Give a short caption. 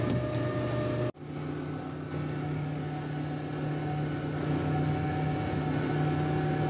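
Outboard motor of a small fishing boat running steadily under way, with water rushing past.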